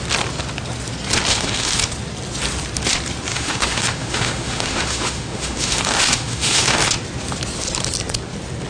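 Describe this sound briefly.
Thin Bible pages being turned by hand, a string of short, irregular papery rustles and swishes.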